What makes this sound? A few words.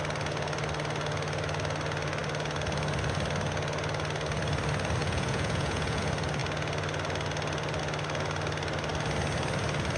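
inflator fan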